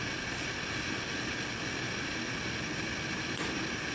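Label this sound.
laptop touchpad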